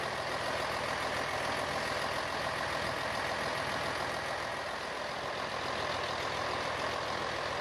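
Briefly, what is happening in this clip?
Underfloor diesel engines of a Class 158 diesel multiple unit running steadily at the platform.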